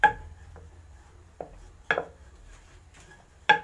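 A wooden rolling pin knocking sharply on the countertop while rolling out dough: four clacks, three of them loud, each with a short ring.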